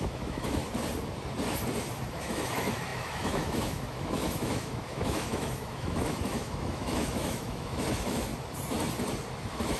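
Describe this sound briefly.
Freight train of container wagons passing at speed. The noise rises as it approaches.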